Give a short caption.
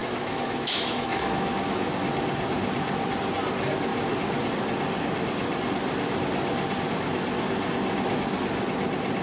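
Steady drone of factory machinery running.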